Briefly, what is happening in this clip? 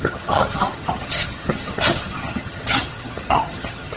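A small dog and a ferret play-fighting: a run of irregular short, sharp sounds and scuffling.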